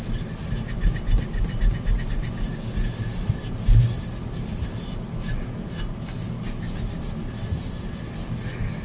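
A waffle-weave towel rubbing and wiping over a silver-plated creamer as it is polished by hand: a soft, uneven scrubbing with handling bumps, the sharpest about three and a half seconds in.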